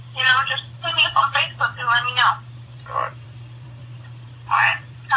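A person talking over a telephone line in short phrases with pauses, over a steady low hum.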